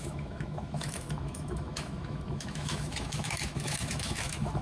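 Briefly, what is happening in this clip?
Water at a rolling boil in a stainless steel pot on an induction hob: a dense, continuous bubbling and popping over a steady low hum.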